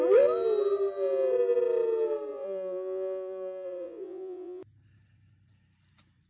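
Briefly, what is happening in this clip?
Several overlapping long howls gliding slowly in pitch, loud.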